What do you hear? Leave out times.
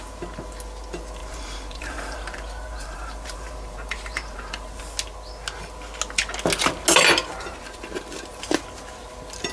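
Knife and fork clicking and scraping on plates while food is cut and spread, with a few sharper clinks.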